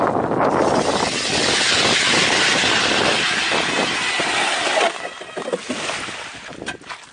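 Power ice auger boring a hole through lake ice: a steady grinding hiss of the blades cutting ice, with a faint motor whine, that stops abruptly about five seconds in.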